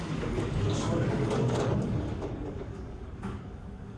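Schindler passenger lift's doors sliding shut with a rumbling slide that swells to its loudest about two seconds in, then fades, with a light knock near the end as they close. No chime sounds.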